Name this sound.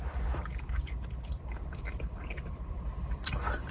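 chewing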